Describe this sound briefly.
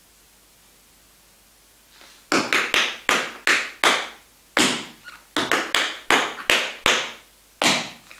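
Metal taps on tap shoes striking a wooden floor.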